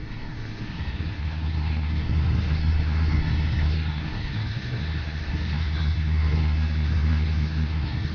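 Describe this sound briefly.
Inside a moving regional train carriage.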